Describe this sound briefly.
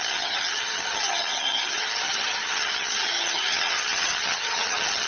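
VIOLEWORKS 88VF cordless 4-inch one-hand mini chainsaw running loud and steady while cutting through a small tree trunk, its pitch dipping and rising as the chain bites.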